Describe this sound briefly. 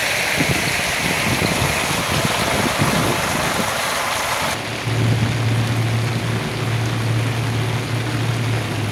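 Steady rain hiss.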